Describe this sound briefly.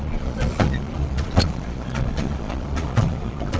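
Pedal boat's pedal drive clattering as it is pedaled.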